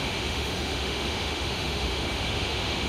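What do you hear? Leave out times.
Distant jet engines of a Boeing 767-200 freighter running as a steady rush with a faint high whine on top as it lines up and starts its takeoff.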